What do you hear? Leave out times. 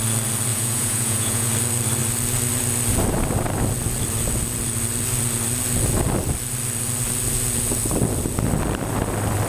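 Multirotor drone's electric motors and 15x5.5 propellers buzzing steadily in hover, heard up close from a camera on the frame.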